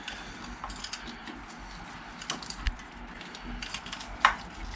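Small plastic clicks and rattles of motorcycle wiring connectors and clips being worked apart by hand, irregular, with one sharp click near the end.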